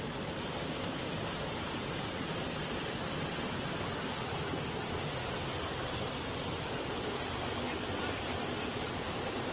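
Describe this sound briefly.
Mountain stream rushing over boulders in small cascades.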